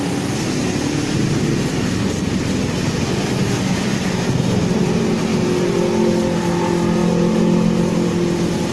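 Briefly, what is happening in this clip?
Steady vehicle and traffic noise.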